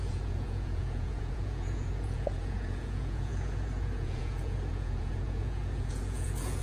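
Steady low background rumble, with one brief click a little under two and a half seconds in. Near the end comes a soft hiss of noodles being slurped off a fork.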